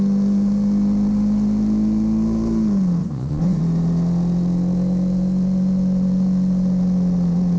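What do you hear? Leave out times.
Bajaj Pulsar NS200 motorcycle engine and exhaust running at a steady cruise while riding.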